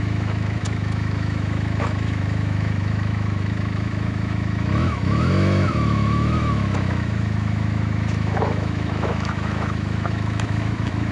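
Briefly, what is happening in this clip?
Benelli TNT 300's parallel-twin engine running steadily while riding along a rough dirt track.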